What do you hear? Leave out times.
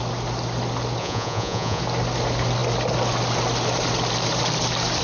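Fountain jets of a splash-play water table pouring and splashing into a shallow pool: a steady rush of water that grows slightly louder, with a steady low hum underneath and a couple of small knocks.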